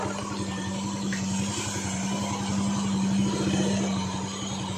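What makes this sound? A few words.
engine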